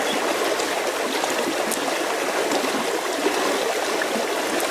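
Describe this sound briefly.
Steady rushing of a flowing river stream, with a few faint clicks over it.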